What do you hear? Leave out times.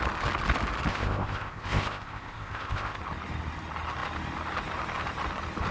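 Riding inside an auto-rickshaw: its small engine drones steadily under loud road and wind noise.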